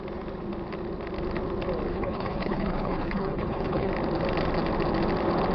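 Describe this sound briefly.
Mountain bike riding on asphalt, heard from a camera on the bike: wind rushing over the microphone and tyres rolling, with a couple of sharp clicks.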